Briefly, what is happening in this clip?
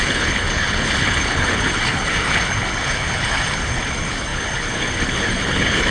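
Steady wash of sea surf breaking on rocks, mixed with wind.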